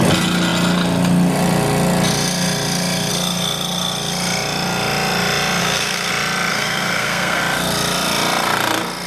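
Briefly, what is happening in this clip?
Mastercraft scroll saw started with a click, its reciprocating blade running steadily and cutting a corner notch out of a 1x2 wood board.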